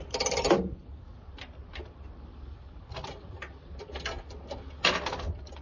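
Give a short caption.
Ratchet chain binder being cranked to tighten a steel transport chain: quick ratcheting clicks with chain links clinking.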